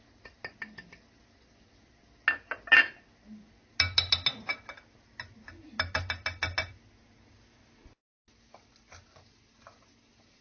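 Kitchen utensils clinking and knocking against a glass mixing bowl and small dishes as seasoning is added: a few sharp knocks about two seconds in, then two quick runs of rapid taps around four and six seconds in, with faint clicks after.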